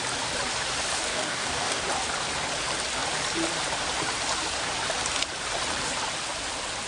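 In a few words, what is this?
stream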